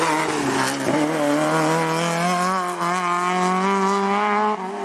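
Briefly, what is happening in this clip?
Rally car engines revving hard and rising and falling through the gear changes as cars come up the stage and pass one after another.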